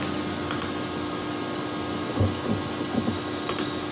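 A few sharp clicks of a computer mouse and keyboard, with some softer low knocks in the middle, over a steady low electrical hum.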